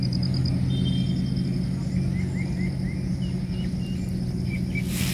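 Outdoor ambience: insects, most likely crickets, trilling in a steady pulsing high buzz over a constant low hum, with a handful of short high chirps around the middle and a brief burst of hiss near the end.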